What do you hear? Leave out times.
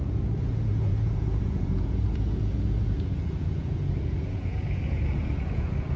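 Car engines idling, a steady low drone, with people talking in the background.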